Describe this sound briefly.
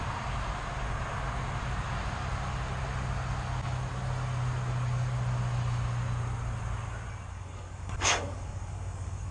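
Steel wool rubbing on a small metal fishing-reel part.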